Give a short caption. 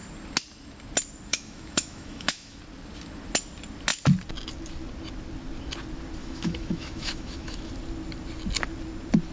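Irregular sharp clicks and snaps of a knife cutting and peeling a crisp plant food by hand, over a steady low hum.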